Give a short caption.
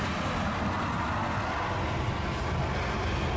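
Jet airliner engines on landing and rollout.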